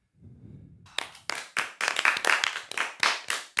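Several people clapping by hand, starting about a second in and quickly building to loud, steady applause.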